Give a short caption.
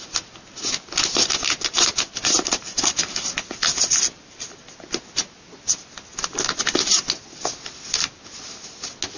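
A sheet of origami paper rustling and crinkling as it is folded and creased by hand: faint, scattered crackles in short clusters.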